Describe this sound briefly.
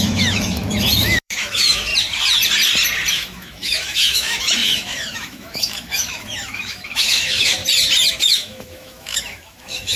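Many aviary birds calling at once, a dense mix of high chirps and squawks.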